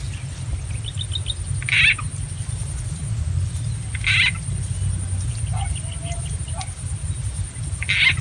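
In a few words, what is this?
frog call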